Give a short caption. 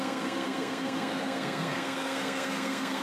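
Steady hum and whine of running machinery, holding several steady tones.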